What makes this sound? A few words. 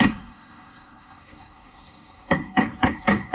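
wood knocking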